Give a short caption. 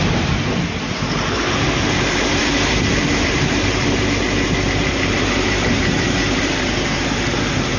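Engine and road noise of a moving vehicle, heard from inside the cabin.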